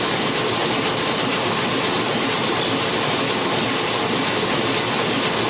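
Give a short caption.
Heidelberg single-colour offset printing press running, a dense steady mechanical clatter of its cylinders and sheet transport.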